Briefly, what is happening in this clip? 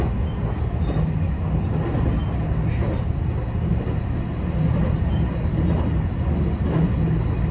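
JR East E721 series electric train running at speed, heard from on board.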